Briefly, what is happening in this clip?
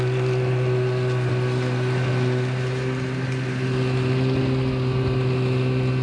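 Snowmobile engine running at a steady speed while riding.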